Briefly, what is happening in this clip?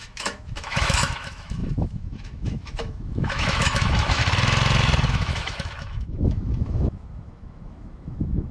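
Small single-cylinder gasoline engine on a pressure washer being pull-started: a few quick recoil pulls.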